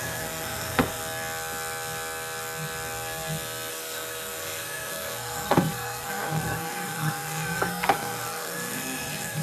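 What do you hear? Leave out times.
Andis five-speed electric dog clipper running steadily, shaving the hair of a small dog's hind leg, with a few short sharp clicks along the way.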